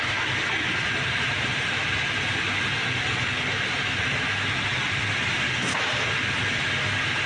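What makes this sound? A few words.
machinery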